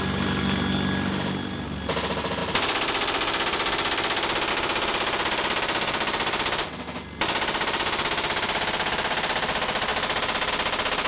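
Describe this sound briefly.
GAU-21 .50-caliber machine gun firing long, sustained bursts from the rear ramp of a CH-53K King Stallion helicopter.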